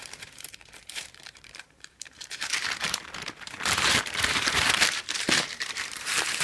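Small clear plastic zip bag of wires and parts crinkling as it is handled, in irregular rustles that get busier from about two seconds in, with the loudest crinkle near the end.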